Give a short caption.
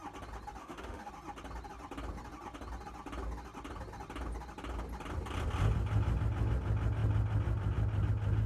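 Ford 6.0 L Power Stroke V8 turbodiesel just after a cold start, running with a rough, ticking diesel clatter.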